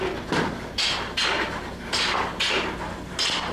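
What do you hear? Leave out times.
Spring Flamingo, a bipedal walking robot, stepping along.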